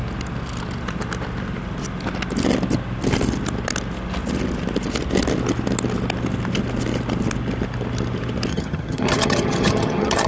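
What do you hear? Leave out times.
Handling noise from fitting duct parts together: scattered clicks, knocks and scrapes of plastic fittings and metal hose clamps on flexible ducting.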